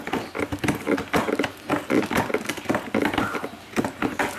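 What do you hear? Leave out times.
A cat rummaging with its head in a cardboard box of cat goods: a busy run of irregular rustling, crinkling and small clicks.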